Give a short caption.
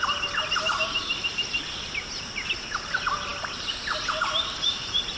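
Birds calling over a steady high insect drone: rapid trills of quick, evenly spaced notes come and go, mixed with clusters of short, sharp calls that sweep downward in pitch.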